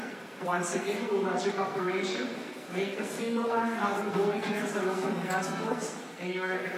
Benito Juarez International Airport - Mexico
Ambiance hall d'embarcation
7 October 2019